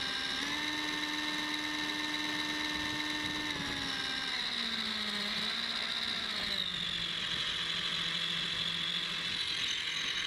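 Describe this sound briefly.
Electric RC car's motor and drivetrain whining, heard from the car itself, with the pitch shifting as its speed changes.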